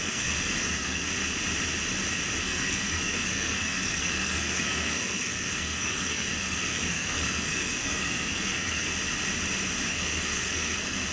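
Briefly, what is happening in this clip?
A car driving at road speed: a steady rush of wind and tyre noise, with a constant high hiss running through it.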